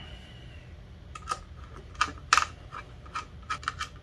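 Scattered light clicks and taps of small screws and a screwdriver as a Falcon pixel controller board is fitted onto its risers on a Lucite plate: about a dozen irregular clicks, the loudest a little past halfway.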